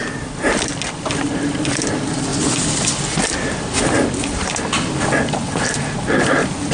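Footsteps with scattered light knocks and rustles, a person walking with a handheld camera.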